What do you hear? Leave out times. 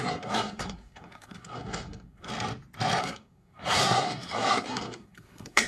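Hard plastic toy parts being handled: a Paw Patrol Jungle Pups Rubble rhino vehicle and its figure clicking, snapping and rattling as the vehicle is transformed into rhino mode. The sound comes in irregular bursts with many sharp clicks.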